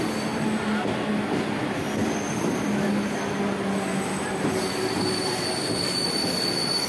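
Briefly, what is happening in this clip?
Mumbai suburban electric local trains (EMUs) moving through the station: a steady rumble of wheels on rail with high-pitched wheel squeal and a few sharp clicks.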